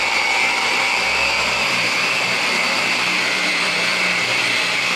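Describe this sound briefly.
Electric rotary buffer spinning a foam pad against a fiberglass boat hull, working wax into the gel coat.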